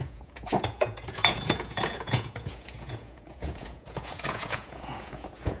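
A large cardboard box being handled and flipped over on a countertop: irregular knocks, bumps and scrapes of cardboard, busiest about one and a half to two and a half seconds in.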